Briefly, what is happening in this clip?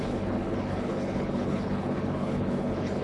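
Large cruise ship's machinery giving a steady low hum of several constant tones as it pulls away from the quay, over the rushing of its propeller wash.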